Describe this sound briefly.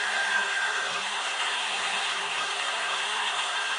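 CNC spindle motor running steadily at full speed, close to 24,000 RPM, driven at 400 Hz by a Bosch Rexroth EFC 5610 variable-frequency drive. It gives a constant high whine over a rushing hiss.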